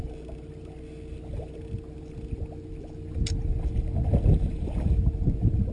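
Bow-mounted electric trolling motor humming steadily on a bass boat, under a low, uneven rumble that grows louder about halfway through, with one sharp click near the middle.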